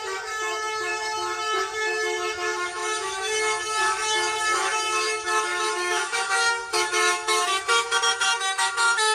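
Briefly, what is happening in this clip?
Indonesian 'telolet' bus air horn, a multi-trumpet Basuri horn set, played as a tune from a pianika-style keyboard. Several horn tones sound together and change note in quick succession.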